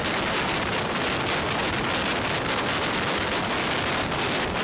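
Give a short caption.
Steady rush of wind and running noise from the Pallavan Express moving at speed, heard through the open window, with wind buffeting the microphone.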